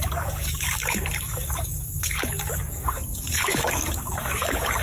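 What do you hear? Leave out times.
Bare feet wading in shallow swamp water: a series of irregular splashes and sloshes.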